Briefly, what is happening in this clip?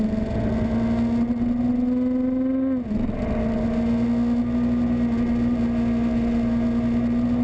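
Yamaha R1 sportbike's inline-four engine idling.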